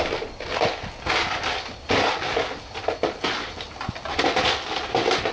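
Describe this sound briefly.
Vizsla dogs crunching dry kibble picked up off a bare wooden floor.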